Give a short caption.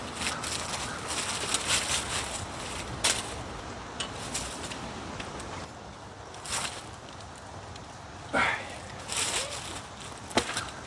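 Gear handling while a saddle hunting platform and its rope tether are rigged on a tree trunk: scattered sharp metal clicks and clinks over rustling of clothing, rope and dry leaves, with a few short swells of noise.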